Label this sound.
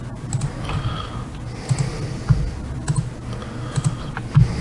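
computer mouse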